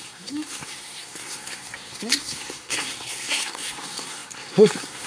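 Footsteps and rustling of people walking a jungle trail, with a few brief voice sounds; the loudest is a short, sharp one about four and a half seconds in.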